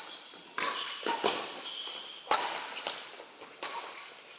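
Badminton rackets striking a shuttlecock in a singles rally: about four sharp smacks roughly a second apart, echoing in the large hall, with short high squeaks between them. The hits stop after about two and a half seconds.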